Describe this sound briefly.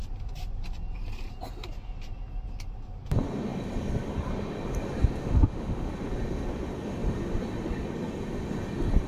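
Express train running at speed, heard from an open coach doorway: wheels clattering over rail joints, with rushing air.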